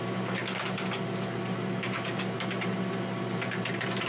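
Keys clacking on a TRS-80 Model 16B keyboard, typed in a few short bursts of several strokes each, over a steady low hum from the running computer.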